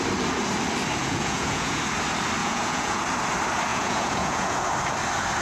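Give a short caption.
Steady outdoor street ambience: an even, unbroken noise with no distinct events standing out.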